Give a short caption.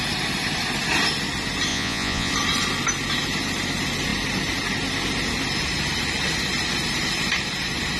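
Tow truck's engine running steadily.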